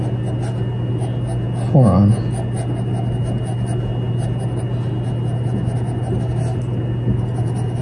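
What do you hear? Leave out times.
Graphite pencil scratching on drawing paper in short, light sketching strokes, over a steady low hum.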